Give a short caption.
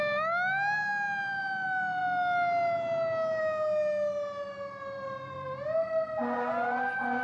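Aerial ladder fire truck's siren winding up and slowly falling in pitch, over and over.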